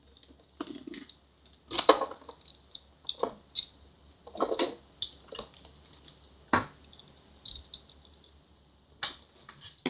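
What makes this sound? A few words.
wire connectors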